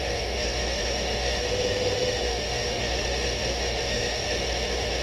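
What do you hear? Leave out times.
Dental laboratory handpiece spinning a thin rubber polishing wheel against a gold crown, finishing the crown margin.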